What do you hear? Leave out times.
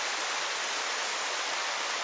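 Mountain stream water rushing steadily over a shallow riffle.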